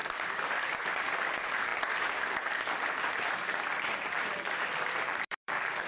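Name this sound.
audience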